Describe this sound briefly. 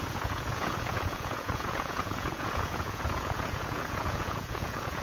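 Steady wind rush and road noise from a Bajaj Pulsar 150 motorcycle ridden at about 60 km/h, buffeting the handlebar-mounted camera's microphone, with the single-cylinder engine faint beneath it.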